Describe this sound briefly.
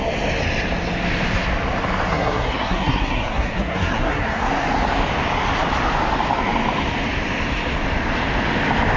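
Wind rushing on the microphone of a moving bicycle, mixed with steady traffic noise from the highway beside the path.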